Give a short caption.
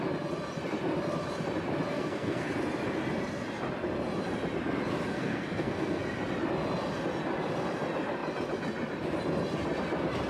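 Freight cars of a long train, covered hoppers and tank cars, rolling past close by: a loud, steady rumble of steel wheels on rail with a regular clickety-clack.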